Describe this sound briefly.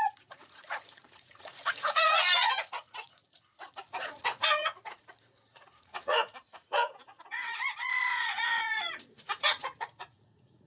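Roosters crowing.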